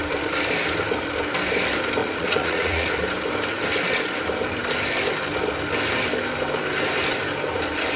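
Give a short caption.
Bench drill press running steadily, its modified twist bit drilling a row of shallow holes in a wooden board.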